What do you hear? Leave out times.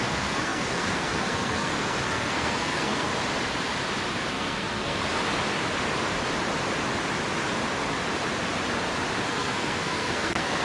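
Ocean surf: waves breaking and whitewater washing up the sand in a steady, even rush of noise.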